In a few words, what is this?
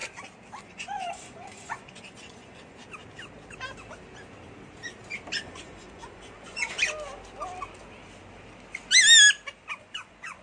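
puppy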